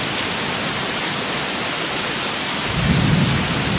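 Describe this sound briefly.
Steady rain falling, an even hiss.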